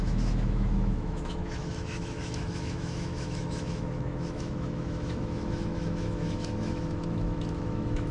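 Boat motor running steadily with a constant hum; its deeper rumble drops away about a second in. Faint irregular ticks sound over it.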